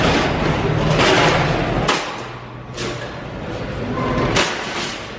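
Metal wire shopping carts rattling as one is worked loose from a nested row, with two sharp metal clanks, about one and a half seconds in and again about two and a half seconds later, the second the loudest.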